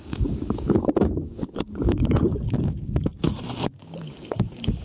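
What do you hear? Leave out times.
Muffled low rumbling and sloshing of water picked up by an underwater camera, with many sharp clicks and knocks.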